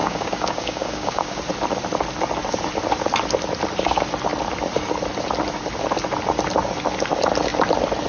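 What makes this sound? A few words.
boiling soup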